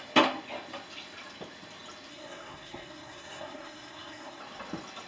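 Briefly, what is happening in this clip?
Dishes and cutlery clattering as a dishwasher is unloaded.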